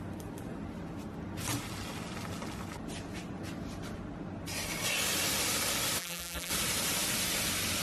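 A sharp knock about two seconds in. About five seconds in, a sudden, steady sizzle starts as canned tuna and its oil go into a hot frying pan. A small tap comes near the end.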